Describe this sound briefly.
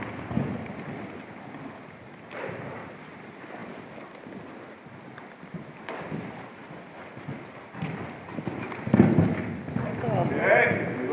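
A horse cantering on the sand footing of an indoor riding arena, its hoofbeats muffled.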